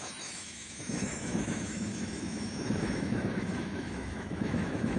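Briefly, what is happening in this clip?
Freight train of container flatcars and tank cars rolling past at speed.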